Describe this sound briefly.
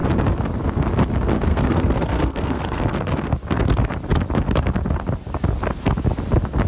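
Hurricane winds buffeting a phone's microphone: a loud, rough rush of noise that rises and falls with the gusts.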